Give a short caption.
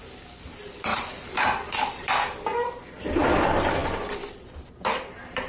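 A steel spoon stirring chickpea curry in a dark metal pan: repeated clinks and knocks of the spoon against the pan, with two longer stretches of scraping and sloshing.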